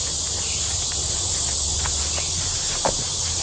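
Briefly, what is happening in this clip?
Steady, high insect chorus of crickets or similar insects, with soft footsteps through leaf litter along a woodland trail.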